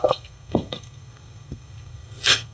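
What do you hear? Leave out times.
Board-game cards and cardboard counters being handled on a table.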